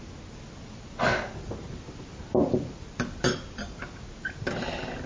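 A person breathes out audibly, then come several small, sharp clicks and knocks.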